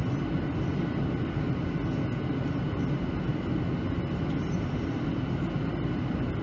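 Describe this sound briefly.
Steady cabin roar inside a Boeing 737-900 in flight, heard from a window seat over the wing: its CFM56 turbofan engines and the airflow over the fuselage, with a few faint steady whining tones above the low rumble.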